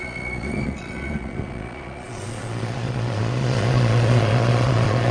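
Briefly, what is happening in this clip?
Commuter train of bilevel passenger cars rolling into a station, with steady high-pitched brake and wheel squeal and a run of regular wheel clicks over the rail joints.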